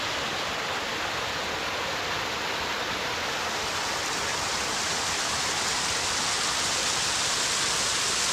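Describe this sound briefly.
Small mountain-stream waterfall pouring over boulders: a steady, loud rush and splash of falling water.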